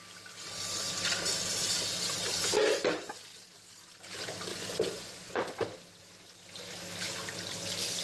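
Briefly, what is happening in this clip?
Kitchen washing-up.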